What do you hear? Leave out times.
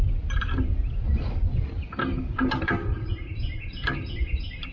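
Hand tools clinking and knocking on the hay rake's steel linkage as it is taken apart: irregular sharp metal clanks, some with a brief ringing tone.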